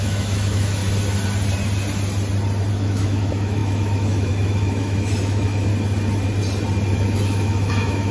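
UV inkjet label printer running mid-print: a loud, steady mechanical hum with a strong low drone.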